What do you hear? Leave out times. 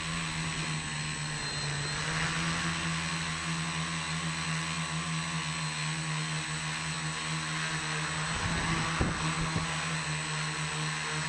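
Tricopter motors and propellers humming steadily, heard through the onboard keychain camera's microphone.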